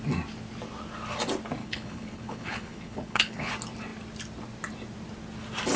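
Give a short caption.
Close-miked chewing and mouth sounds of a person eating.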